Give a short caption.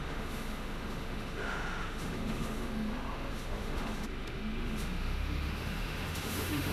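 Steady running noise inside a London double-decker bus heard from the upper deck.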